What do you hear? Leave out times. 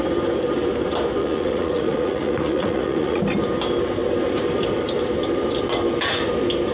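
Fu yung hai egg omelette deep-frying in a wok of hot oil, the oil sizzling steadily. A metal spatula scrapes and knocks against the wok a few times.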